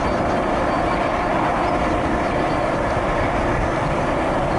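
Diesel locomotives idling in a depot: a steady, unbroken drone of engine noise with a faint hum of steady tones over it.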